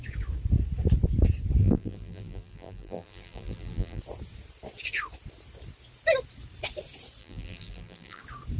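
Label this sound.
animal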